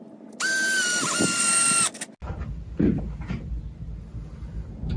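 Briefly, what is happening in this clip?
Cordless drill/driver driving screws through a slideout's ceiling panel into its frame.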